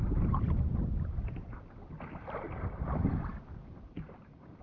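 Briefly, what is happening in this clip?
Sea water sloshing and slapping against a plastic kayak hull in a swell, with wind on the microphone.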